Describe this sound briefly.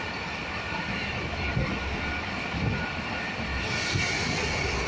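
Moving passenger train heard from a carriage window: a steady rumble of wheels running on the track with a rushing noise.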